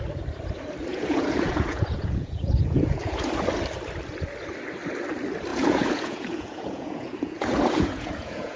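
Small waves washing over a stony shoreline in shallow water, coming in surges every couple of seconds.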